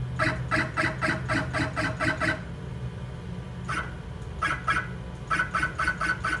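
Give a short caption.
Z-axis stepper motor of a Genmitsu PROVerXL 4030 CNC router jogging the spindle down in short repeated moves.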